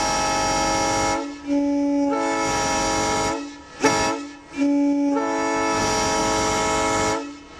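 Nathan M3 three-chime locomotive air horn blowing a series of long blasts of its chord. Each blast opens on a single low note before the other chimes join in. A short, sharp burst about three and a half seconds in is the loudest moment.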